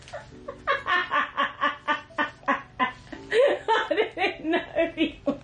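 A woman laughing hard in two long bouts of quick, evenly spaced ha-ha pulses, about three or four a second, starting about half a second in.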